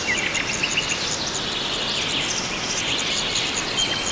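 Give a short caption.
Several small birds chirping and trilling at once, over a steady outdoor hiss.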